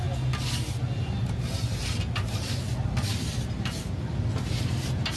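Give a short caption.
Flat steel spatulas scraping and clacking on a hot flat iron griddle (tawa) as meat is worked in oil, the clatter of taka-tak cooking.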